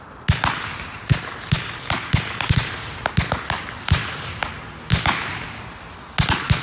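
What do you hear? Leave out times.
Fireworks exploding.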